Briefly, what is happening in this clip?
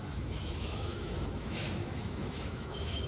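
A blackboard duster wiping chalk off a chalkboard in repeated faint rubbing strokes.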